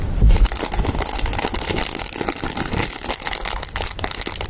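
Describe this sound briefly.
Thin plastic bag crinkling, mixed with clicks of hard plastic, as a capsule toy is opened and its small toy-train parts are handled and unwrapped.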